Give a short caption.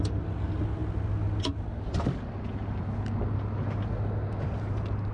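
A steady low hum.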